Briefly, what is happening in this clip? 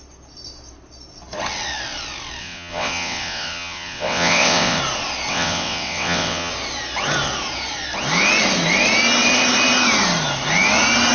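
Small corded electric hand blower switched on and off repeatedly. Its motor whine rises as it spins up and falls as it winds down, first in several short bursts.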